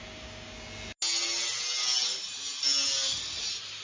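An angle grinder working metal, a steady harsh hiss that starts abruptly about a second in after a brief low hum.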